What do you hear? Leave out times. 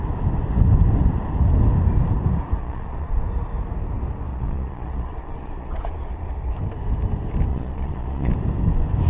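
Wind buffeting the microphone of a chest-mounted GoPro Hero 3 while riding a bicycle along a paved road: a loud, gusty low rumble that rises and falls throughout, with a fainter steady hiss above it.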